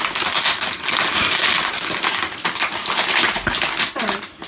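Thick, shiny foil gift wrap crinkling and crackling in quick, irregular bursts as it is pulled and torn open by hand.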